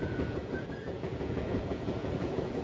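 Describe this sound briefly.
Passenger train running along the track with a steady rumble of wheels on rails.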